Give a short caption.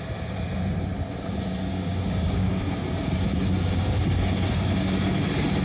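Rice combine harvester's diesel engine running steadily under load with its cutting and threshing gear, a low hum under a rushing mechanical noise.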